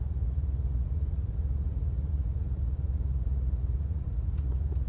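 Steady low machine hum inside a truck's sleeper cab, with a few faint light clicks near the end.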